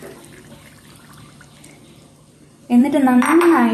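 Pomegranate juice poured from a bowl onto a plate of powdered sugar, a faint liquid pour. About three seconds in, a voice begins.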